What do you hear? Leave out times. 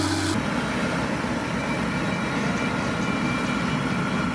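Heavy diesel engine of a motor grader running steadily.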